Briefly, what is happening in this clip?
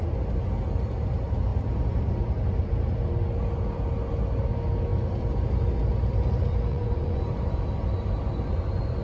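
Semi-truck running at highway speed, heard inside the cab: a steady low engine and road rumble with a constant hum.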